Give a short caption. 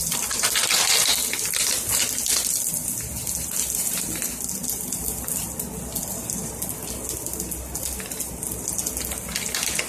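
Egg omelette frying in oil in a nonstick pan.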